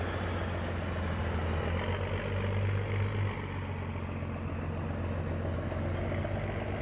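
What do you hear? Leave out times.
Heavy military vehicle engines running steadily, with a few slow rises and falls in pitch.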